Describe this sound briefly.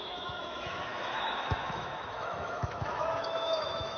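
Indoor volleyball play in a large reverberant hall: the ball being struck and bouncing on the court in repeated sharp knocks, with several short high squeaks and players' voices calling out across the courts.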